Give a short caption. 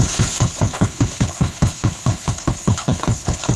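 Hammer knocking and scraping at a soft, crumbling sand-and-cement stucco scratch coat over metal lath, breaking it loose.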